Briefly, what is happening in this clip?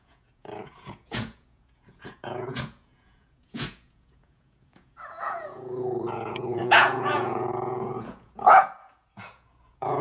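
Schnauzers demand-barking for playtime: a run of short, sharp barks.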